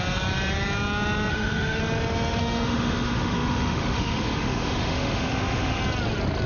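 IAME X30 125cc two-stroke kart engine heard onboard, climbing steadily through the revs for about seven seconds under full throttle, then dropping sharply as the throttle closes for a corner. Wind rush runs underneath.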